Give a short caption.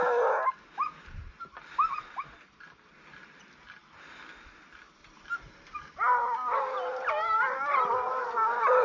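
A pack of Ariégeois scent hounds baying on a trail in repeated bursts of voice.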